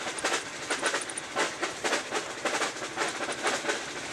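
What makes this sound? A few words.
car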